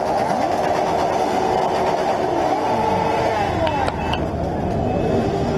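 Many motorcycle engines running together, several revving at once so that their pitches rise and fall over one another.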